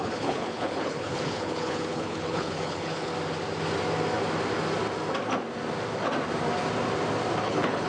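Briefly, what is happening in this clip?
Hitachi Zaxis 350 LCN excavator's diesel engine running steadily under hydraulic load.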